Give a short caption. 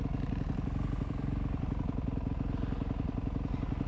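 Motocross bike engine running close up at low speed.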